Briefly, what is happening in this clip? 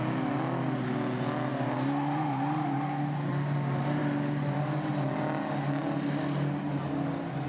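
Several bilcross race cars' engines revving hard on a gravel track, their notes rising and falling over one another as they race through the corners.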